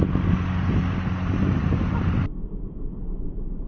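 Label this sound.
air rifle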